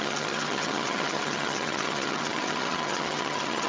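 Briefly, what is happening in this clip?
Helicopter in flight heard from inside the cabin.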